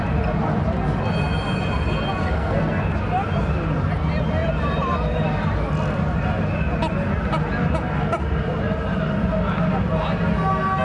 Calçadão de Londrina: Manifestação contra Dilma Rousseff - Manifestação contra Dilma Rousseff / Manifestation against Dilma Rousseff
Panorama sonoro: milhares de participantes de uma manifestação contra a presidenta Dilma Rousseff com apitos, cornetas, caminhões de som e palavras de ordem. A manifestação se originou na Avenida Higienópolis e percorreu todo o Calçadão em um domingo à tarde.
Thousands of participants in a demonstration against President Dilma Rousseff with whistles, horns, sound trucks and slogans. The demonstration originated in the Avenue Higienópolis and it crossed the whole Boardwalk on a Sunday afternoon.
Londrina - PR, Brazil, 13 March 2016